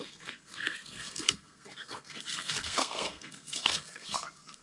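German shepherd dogs digging in loose garden soil, their paws scratching and scraping the dirt in an uneven flurry.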